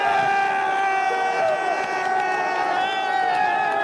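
Football crowd cheering a goal, with fans right at the phone yelling in long, held shouts that slide down in pitch, over the roar of the stand.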